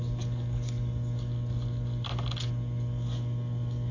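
Steady low hum with a few faint clicks of a small screwdriver working screws out of a laptop's motherboard, the clearest two a little over two seconds in.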